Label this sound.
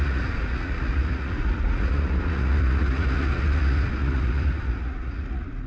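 motorcycle engine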